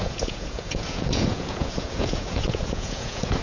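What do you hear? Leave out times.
Kitchen knife slicing raw pork leg into strips on a cutting board.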